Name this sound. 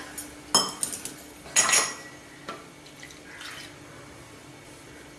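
pan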